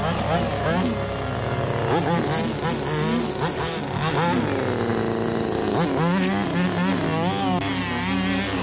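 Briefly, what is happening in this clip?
Stihl FS string trimmer running, its engine speed rising and falling repeatedly as the line cuts grass along an edge.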